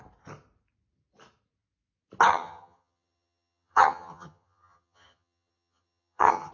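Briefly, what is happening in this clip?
A French bulldog barking in single sharp barks.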